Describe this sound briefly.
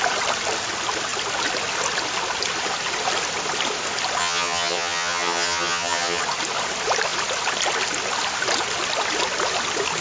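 Steady babble of flowing water, like a small stream, unchanging throughout.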